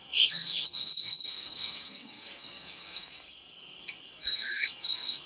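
Birds chirping in quick, high-pitched runs: one lasting about three seconds from about half a second in, and a shorter one about four and a half seconds in.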